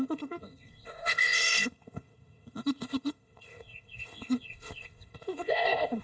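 Baby goat bleating: one loud, high call about one and a half seconds in, then shorter, lower, wavering bleats.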